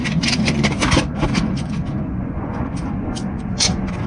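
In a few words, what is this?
carburetor parts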